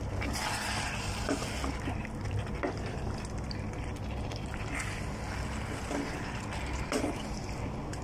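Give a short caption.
Wooden spatula stirring chicken, gizzard and liver pieces in a thick sauce in a pan, over a low sizzle.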